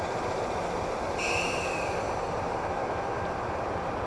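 Diesel engine of a standing train running with a steady, dense rumble. A short high-pitched tone cuts in about one and a half seconds in.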